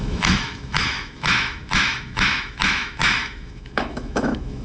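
Hammer tapping a grommet kit's hole punch to punch a hole through shade cloth over a wooden board: seven sharp strikes about two a second, each with a short ring, then a few faint knocks.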